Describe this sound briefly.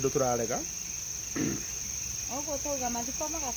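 Crickets chirping, a steady high-pitched trill that runs without a break under intermittent low talk.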